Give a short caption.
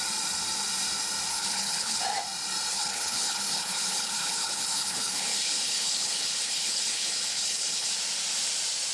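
Steam locomotive, GWR small prairie tank engine No. 5526, standing and letting off steam.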